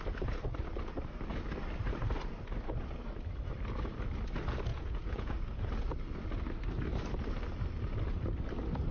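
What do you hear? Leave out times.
Downhill mountain bike riding fast down a dirt trail: steady wind buffeting the microphone over tyre roar, with frequent short knocks and rattles as the bike runs over rough ground.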